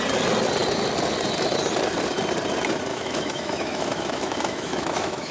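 12-volt Power Wheels Stinger XS ride-on rolling on asphalt: a steady rumble from its plastic wheels and electric drive, slowly getting quieter as it drives away.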